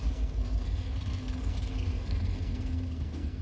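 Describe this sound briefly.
BNSF freight train passing close by.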